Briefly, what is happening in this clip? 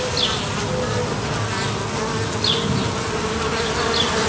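Honeybees buzzing at a hive entrance, many wingbeats blending into a steady hum.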